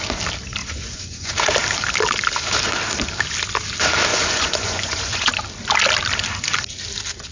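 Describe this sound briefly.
Hands swishing through a tub of watery red-dirt slurry: muddy water sloshing and trickling in irregular splashes, with a soaked lump of red dirt crumbling and dribbling back into the water.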